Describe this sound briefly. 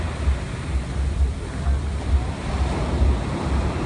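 Ocean surf breaking and washing up the beach, a steady rushing wash.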